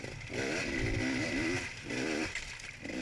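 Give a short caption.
Enduro motorcycle engine revving up and down over and over as it is ridden hard along a dirt trail, with wind noise.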